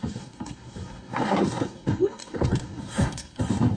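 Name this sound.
handled objects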